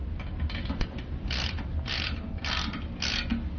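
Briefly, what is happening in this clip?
Hand tools and steel engine parts clicking and clinking as the restored diesel engine's sheet-metal covers, fuel tank and fuel-tap fitting are put back on, scattered one at a time.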